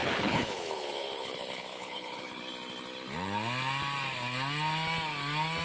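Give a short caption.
Stihl two-stroke chainsaw ripping lengthwise along a log under load.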